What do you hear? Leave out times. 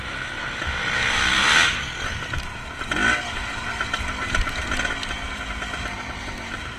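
Dirt bike engine running as it is ridden over a rough trail, its pitch rising and falling with the throttle.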